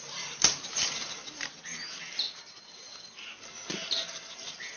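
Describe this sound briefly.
Knife blade scraping the skin off pointed gourds (potol).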